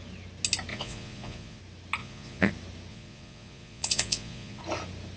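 Light clicks of a computer mouse, scattered singly and in quick pairs, with a fast run of about four clicks near the end.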